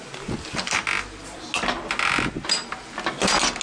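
Handling noise from a hand on the camera: a run of irregular knocks, clicks and rubbing, loudest near the end.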